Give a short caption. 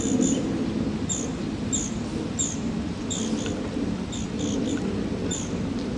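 Japanese pygmy woodpecker nestling calling from its nest hole.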